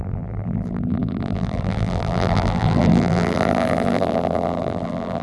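Rally car engine at high revs, approaching and passing. The engine note dips and climbs again about half a second in and again about two and a half seconds in, then holds high and steady. It is loudest as the car slides sideways through the gravel corner, with the tyres throwing up gravel.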